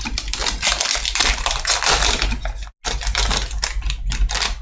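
Foil Pokémon booster pack wrapper crinkling and trading cards sliding and flicking out of it: a rapid run of small clicks and rustles, broken off briefly about three seconds in.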